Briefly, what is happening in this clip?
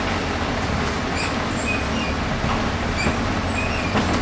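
Cabin noise aboard a Volvo B7RLE single-deck bus under way: the six-cylinder diesel engine drones under road noise, with scattered light ticks and rattles.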